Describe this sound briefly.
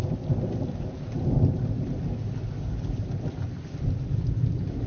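Rain falling.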